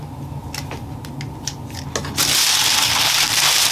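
A large sheet of thin tracing paper rustling and crinkling loudly as it is lifted and handled, starting about two and a half seconds in. Before that there are a few faint light ticks of the paper being touched.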